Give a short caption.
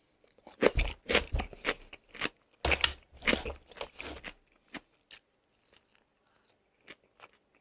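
Close-miked chewing of crispy fried chicken with mouth smacking and sharp little clicks.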